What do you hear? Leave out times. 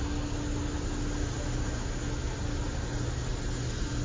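Steady drone of a machinery engine running, with a constant hum throughout.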